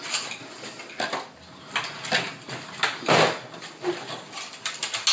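Irregular small clicks and knocks of plastic and metal parts being handled and fitted by hand inside a tape autoloader's chassis, with the loudest knock a little past halfway.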